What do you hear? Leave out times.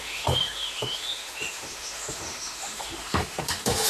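A metal spoon clinking and scraping against cooking pots as chicken curry is spooned onto layered rice, with repeated sharp taps. Bursts of high, rapid chirping trills are heard behind it.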